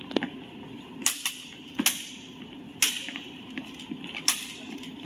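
Longswords clashing during a bout: a series of sharp, irregular clacks, several coming in quick pairs, over a steady hum of the hall.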